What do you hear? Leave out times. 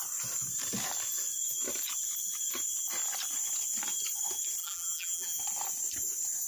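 Eating with the fingers: chewing and mouth sounds, with irregular small clicks and knocks from hands in plastic lunchboxes of rice and fish. Behind it runs a steady high chorus of night insects.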